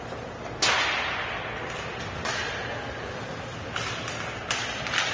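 Sharp cracks of hockey sticks and puck striking during ice hockey play: one hard crack about a second in, then several lighter ones, each echoing in the rink.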